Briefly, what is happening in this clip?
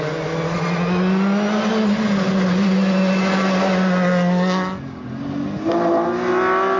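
Racing car engines working hard up a hillclimb course, each pitch climbing under full throttle and dropping back at every gear change. A Porsche 911 race car's flat-six comes first.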